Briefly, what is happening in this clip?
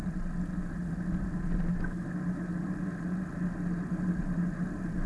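Steady low hum and rumble of an e-bike being ridden along a street, picked up by a camera mounted on the bike.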